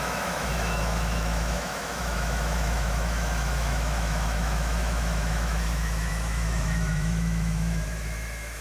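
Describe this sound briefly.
Jet truck's jet engine running loud and steady at a standstill, a high whine riding over the roar, while it shoots flames from its exhaust stacks.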